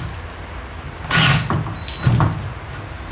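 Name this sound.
cordless drill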